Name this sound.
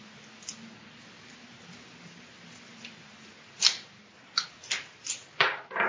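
tape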